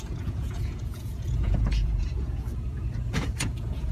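Car engine and road rumble heard from inside the cabin as it pulls in, swelling about halfway through, with a couple of sharp clicks near the end.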